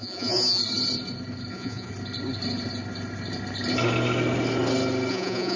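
EBMpapst A4E350 single-phase 350 mm axial air-conditioning fan running on its capacitor, with a loud deep hum and a rough, whirring mechanical noise that grows stronger about four seconds in. It sounds pretty bad, and the owner suspects its ball bearings.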